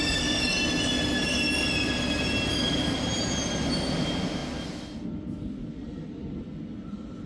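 Bucharest Metro train slowing alongside the platform, its electric traction motors whining in several high tones that fall steadily in pitch over a heavy rumble of wheels on rail. The whine cuts off abruptly about five seconds in, leaving a quieter low rumble.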